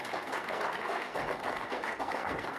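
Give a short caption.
Audience applause.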